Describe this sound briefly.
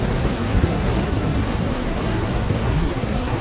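Steady, even rushing of a large waterfall's falling water, with no other sound standing out.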